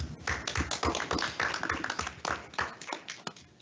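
Brief applause from a small group of people, each clap distinct, thinning out and dying away near the end.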